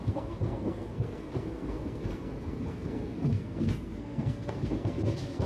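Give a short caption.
Passenger train coach running at speed: a steady rumble of wheels on track.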